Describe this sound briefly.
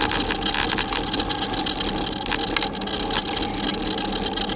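Bicycle rolling over a gravel track, with tyre crunch and a steady clattering rattle from the bike and its mounted camera, full of small knocks.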